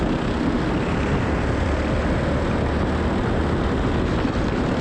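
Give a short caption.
Racing kart engine heard from the driver's seat, running hard with revs rising and falling through the corners, over a steady rush of wind.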